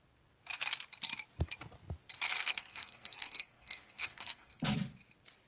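Coloured pencils clicking and clattering against one another as a hand sorts through them, in several short bursts with a couple of soft knocks between.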